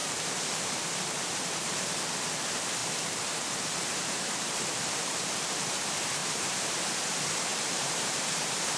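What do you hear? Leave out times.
Water rushing steadily over a river weir's sloping concrete spillway, a loud, even wash of white water.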